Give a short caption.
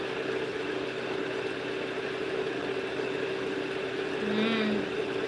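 Steady mechanical hum at one constant pitch, like a small motor running continuously.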